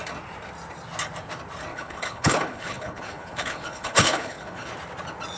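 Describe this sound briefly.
Metal clinks and knocks of a Porsche 996's chrome exhaust tip and muffler bypass pipe being handled and worked into place.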